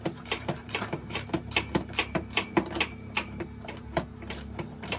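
Hand ratchet wrench clicking in quick, uneven runs as a bolt is turned with a socket on an extension, over a steady low hum.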